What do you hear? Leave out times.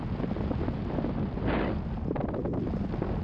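Wind rushing over the action-camera microphone as a CTM Scroll enduro mountain bike rides down a trail, with tyre noise and the bike rattling over rough ground. Sharper knocks come now and then.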